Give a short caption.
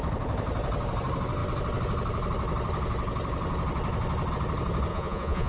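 Fishing boat's engine running steadily at constant speed, with a fast, even pulsing.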